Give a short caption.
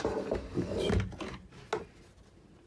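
Irregular clicks, knocks and scraping of a small space heater's plastic housing being handled and taken apart, with a screwdriver and a plastic pry tool against the plastic case.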